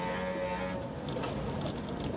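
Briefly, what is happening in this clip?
Mazda RX2 rally car's rotary engine, heard from inside the car on a dirt road with road noise underneath.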